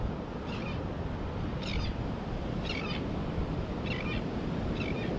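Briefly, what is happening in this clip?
Ocean surf washing onto a beach, with wind noise on the microphone.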